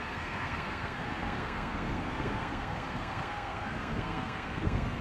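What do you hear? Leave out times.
Electric train running through the station: wheels rumbling on the rails.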